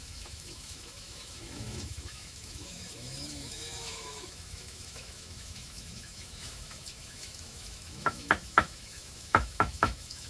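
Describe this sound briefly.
A mason's trowel tapping concrete blocks into place on a wall.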